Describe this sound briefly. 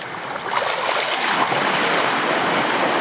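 Small sea waves lapping and breaking in shallow water, with wind on the microphone.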